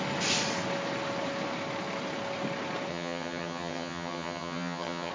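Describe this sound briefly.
A steady engine hum holding one pitch, over a rushing noise from a large burning boat, with a few sharp pops.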